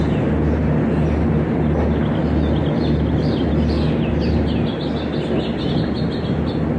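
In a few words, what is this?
outdoor ambience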